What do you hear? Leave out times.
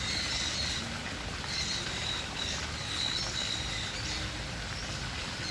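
Outdoor ambience.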